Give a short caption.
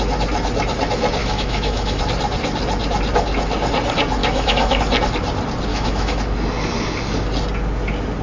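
Cotton swab scrubbed rapidly back and forth over a circuit board's solder pads and IC sockets, a steady scratchy rubbing.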